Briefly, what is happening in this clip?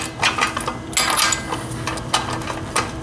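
Ratchet wrench clicking as it cranks the threaded shaft of a steel screw jack, with metal-on-metal clanks; it opens with a loud clank. The screw is being worked through a tight spot.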